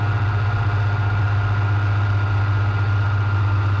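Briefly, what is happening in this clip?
Engine and propeller of a microlight trike droning steadily in flight: a loud, even hum with a steady higher whine above it.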